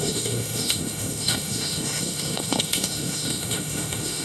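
A small fire of dry twigs crackling, with a few sharp pops, the loudest about three seconds in, over a steady high-pitched insect drone.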